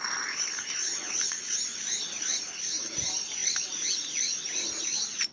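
Two precision-ground bench stones, their faces ground flat and glass-smooth, sliding against each other face to face: a high, wavering squeak and hiss. It cuts off suddenly near the end as the stones are pulled apart.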